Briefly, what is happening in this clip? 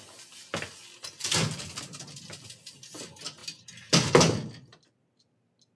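A run of heavy thumps and bangs.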